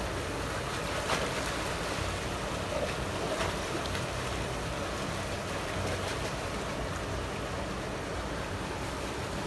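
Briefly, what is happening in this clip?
Steady rush of water pouring over a concrete canal weir.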